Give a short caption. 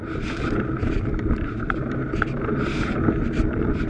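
Mountain bike riding fast over a dirt singletrack, heard from a camera mounted on the bike: a steady rumble of knobby tyres and wind on the microphone, with frequent clicks and knocks as the bike rattles over bumps and roots.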